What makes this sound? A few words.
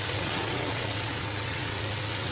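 pressure washer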